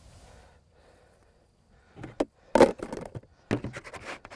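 Knocks and thuds of ballistic gelatin blocks and their moulds being handled and set down on a folding table. They start about two seconds in, with one sharp knock the loudest and a quick cluster of smaller clacks near the end.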